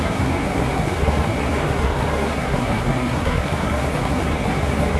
"Night on west terrace April 1st" Soundscape
Chapter XXX of Ascolto il tuo cuore, città, I listen to your heart, city
Wednesday April 1stth 2020. Fixed position on an internal terrace at San Salvario district Turin, three weeks after emergency disposition due to the epidemic of COVID19. Different position as previous recording.
Start at 10:52 p.m. end at 11:39 p.m. duration of recording 47'02''.